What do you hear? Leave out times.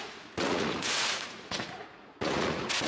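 Aerial fireworks going off in a rapid series.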